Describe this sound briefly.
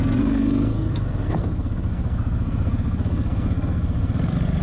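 ATV engine running while riding across rough ground, its note stepping up and down as the throttle is opened and eased off.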